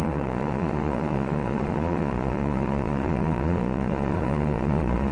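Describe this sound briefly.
Car engine and tyre noise heard inside the cabin while driving slowly through town, a steady low rumble that swells a few times.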